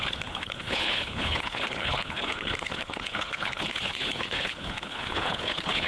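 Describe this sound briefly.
Mountain bike rolling fast downhill over a loose stony trail: a steady, dense crackle and rattle of tyres over gravel and rocks, with the bike and camera mount shaking.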